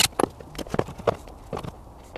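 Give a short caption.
Metal tools and pump parts clicking and clinking while a Bosch VE diesel injection pump is taken apart by hand.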